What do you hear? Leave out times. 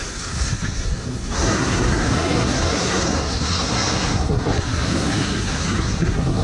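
Wind rushing over the microphone of a pole-mounted action camera, mixed with a snowboard sliding and scraping over snow.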